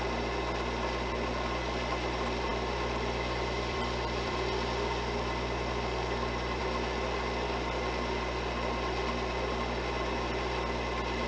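Wood lathe running steadily at low speed: an even motor hum with a few constant tones.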